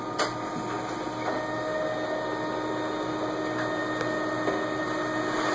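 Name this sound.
electrical hum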